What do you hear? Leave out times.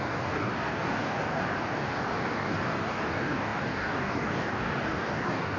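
Turbulent brown floodwater rushing through a swollen river channel, a loud, steady rush of churning water.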